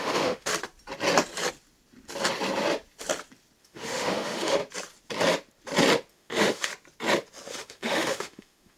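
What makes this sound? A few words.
snow shovel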